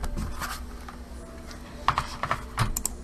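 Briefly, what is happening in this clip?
Irregular keystrokes and clicks on a computer keyboard.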